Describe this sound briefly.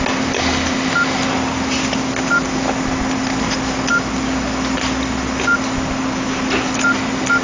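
Nokia N95 8GB keypad tones as its keys are pressed: about seven short, identical beeps at uneven intervals, with faint clicks of the keys. A steady low hum runs underneath.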